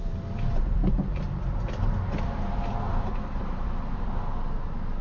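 A car driving, heard from inside the cabin: steady engine and road rumble.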